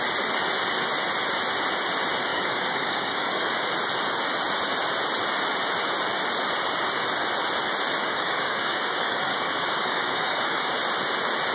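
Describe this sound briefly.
Compressed air rushing through a small homemade metal turbine, a loud, even hiss that holds unchanged throughout.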